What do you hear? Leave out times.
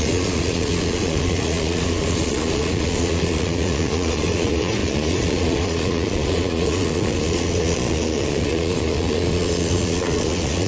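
A long freight train of tank wagons rolling past on the rails, its wheels making a steady, continuous rumble.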